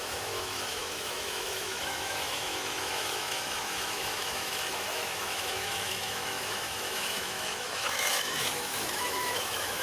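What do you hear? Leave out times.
Leopard hollow-chisel mortising machine running steadily, its square chisel and auger cutting a mortise into a wooden beam.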